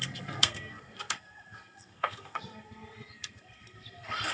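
A few faint, sharp clicks and light rattles from hands handling the wiring and connectors of an opened CRT television chassis, over a low steady hum.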